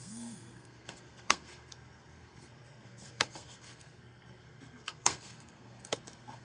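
Kitchen knife slicing eggplant on a plastic cutting board: a handful of sharp knocks a second or two apart as the blade goes through and strikes the board.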